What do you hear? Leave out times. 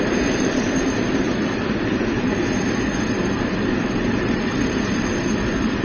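Passenger train rolling on the rails with steel wheels squealing: a steady high-pitched squeal over the rumble of the running gear.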